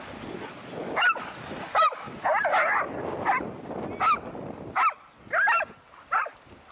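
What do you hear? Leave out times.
A dog barking in play.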